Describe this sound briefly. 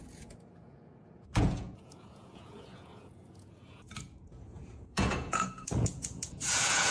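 Kitchen cooking sounds: scattered knocks and clinks of utensils against pans and bowls.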